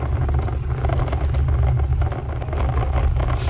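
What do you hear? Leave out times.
Wind buffeting an action camera's microphone while riding a road bike.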